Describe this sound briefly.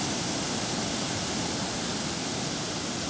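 Sea surf breaking and washing up the beach, heard as a steady, even rushing noise.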